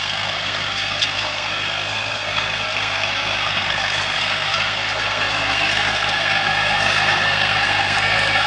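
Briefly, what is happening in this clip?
Diesel engine of a Kubota tractor running steadily under load while pulling a disc plough, growing louder as the tractor draws near.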